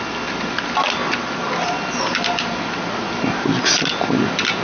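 Plug-in connectors on a WEG CFW500 frequency inverter's circuit board rattling as the opened unit is handled and tipped: a handful of short plastic clicks and knocks, the sharpest about a second in and a small cluster near the end.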